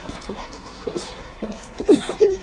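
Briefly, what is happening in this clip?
Dog panting and huffing in quick irregular puffs as it spins in circles chasing its tail.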